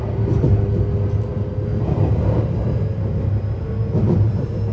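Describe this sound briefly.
JR West 321 series electric train running, its traction motors and inverter whining in several tones that rise slowly in pitch as the train gathers speed. Under the whine is a steady low rumble of wheels on rail, with scattered clicks.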